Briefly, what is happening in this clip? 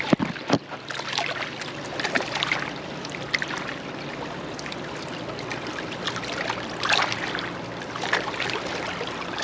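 Water moving and wind on the microphone.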